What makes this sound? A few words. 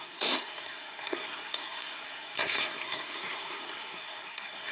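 clicks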